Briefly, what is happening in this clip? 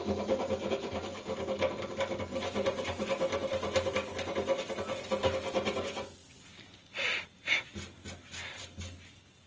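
Fingertip rubbing fine soil into the sanded steel of a leaking fuel tank, working it into the leak as a filler.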